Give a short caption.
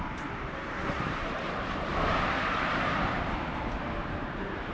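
A road vehicle passing along the street.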